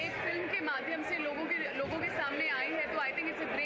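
A woman speaking continuously, with other voices chattering around her.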